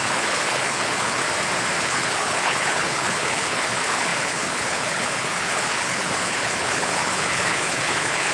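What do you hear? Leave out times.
Heavy rain pouring onto a paved road.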